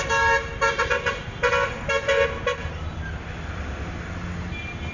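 Vehicle horn honking in a string of short repeated blasts through the first three seconds or so, then the steady rumble of street traffic.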